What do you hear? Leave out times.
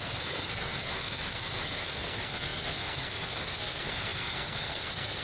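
Steady rush of a mountain stream, an even hiss strongest in the high range with a low rumble beneath.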